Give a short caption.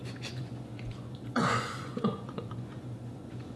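Two people chewing mouthfuls of spaghetti, with faint small clicks, over a steady low hum.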